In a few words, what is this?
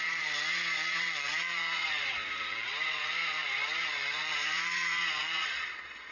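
chainsaw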